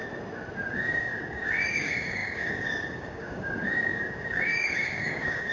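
A whistled tone that steps up in pitch and holds, repeating in the same pattern about every three seconds over a steady rushing noise, like a looped background track.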